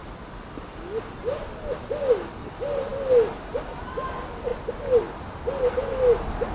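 A pigeon cooing in phrases of short, soft rising-and-falling notes, starting about half a second in.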